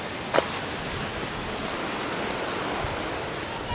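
Steady rushing noise of distant ocean surf and wind, with one sharp click about half a second in.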